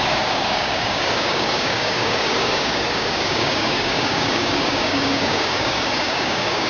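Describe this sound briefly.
Long freight train of covered bogie wagons rolling past close at speed behind a Class 66 diesel locomotive: a loud, steady rush of wheels on rail and displaced air that does not let up.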